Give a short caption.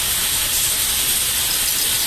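Steady high hiss of background noise.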